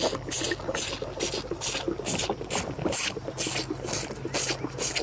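A bull calf sucking milk from a feeding bottle's rubber nipple: rhythmic wet slurping, about two sucks a second.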